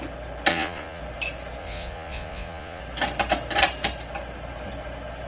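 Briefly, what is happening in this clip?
Hand tools and metal axle hardware clinking and clicking while the rear axle bolt of an Earthway garden seeder is tightened: scattered sharp metallic clicks, some in quick clusters, over a steady background hum.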